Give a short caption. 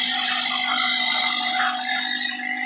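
Four-stroke ATV engine running at a steady cruise under a constant hiss of wind.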